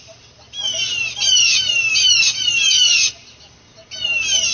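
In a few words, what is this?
blue jay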